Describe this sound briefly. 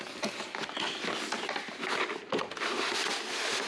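Cardboard-and-plastic packaging of a trading-card collection box crinkling and crackling as it is handled and opened by hand.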